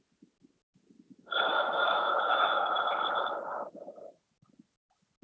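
A long, audible breath exhaled out through the mouth, starting about one and a half seconds in and lasting about two and a half seconds, with a few faint soft sounds before it. It is the exhale of a 'bunny breath' yoga breathing round: three short inhales through the nose, then an audible exhale out the mouth.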